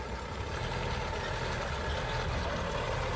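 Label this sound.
truck engine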